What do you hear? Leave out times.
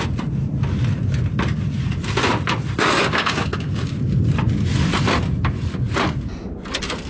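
Thin titanium sheet of a portable wood-stove chimney being unrolled and worked into a pipe by hand, giving irregular bursts of metallic crinkling, scraping and sharp clicks.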